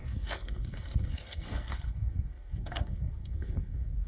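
Low rumble of wind on the microphone, with several sharp clicks and knocks from a backpack's straps and plastic buckles being handled as the pack is taken off and set down.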